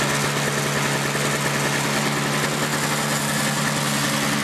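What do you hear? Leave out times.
Toro CCR 2450 snowblower's small two-stroke engine running steadily with an even drone. It is being left to run to burn off the old gas-and-oil mix still in it, smoking heavily.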